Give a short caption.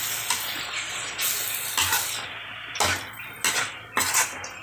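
Perforated metal spatula scraping and clinking against a metal kadai as cooked mutton is stirred into a thick masala.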